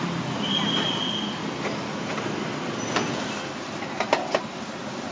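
Steady street traffic noise, with a few sharp clicks about two to four seconds in.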